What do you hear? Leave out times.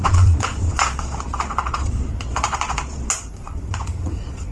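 Toy gel blaster being handled and worked, making small plastic clicks and rattles.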